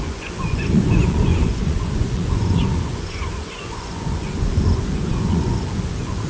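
Outdoor ambience: a low, uneven rumble that swells and fades, with faint, short chirping calls repeating over it.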